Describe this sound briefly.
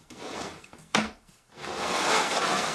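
Handling sounds of a plastic quadcopter and its foam-lined hard case.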